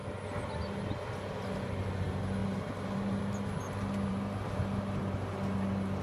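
Large crawler bulldozer's diesel engine running under load as the blade pushes earth and rubble. It is a steady, loud drone with a low hum underneath, and a tone in it comes and goes about once a second.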